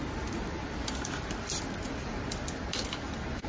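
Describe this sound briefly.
Adhesive measuring tape being peeled from its backing strip and pressed down into a plywood jig's track.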